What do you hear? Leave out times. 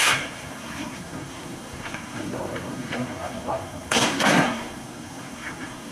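A stainless steel chimney cowl with a hinged hatch being handled and set down on a table.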